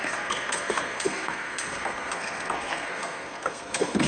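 Table tennis rally: the celluloid-type ball clicking sharply off the rackets and the table in a quick back-and-forth exchange, over the steady hiss of a large hall.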